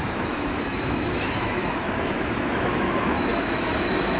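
Alstom Citadis tram approaching along street track, its running noise growing steadily louder.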